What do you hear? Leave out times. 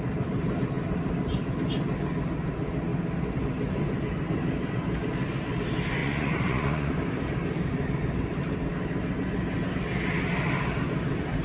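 Steady rumble of a car's engine and tyres on the road, heard from inside the moving car's cabin, with a few brief swells of louder noise.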